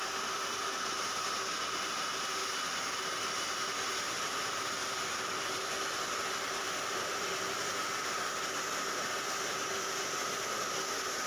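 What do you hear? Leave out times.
Airbus A330's twin jet engines running at low taxi power as the airliner rolls slowly onto its parking stand: a steady loud rush with a steady high whine.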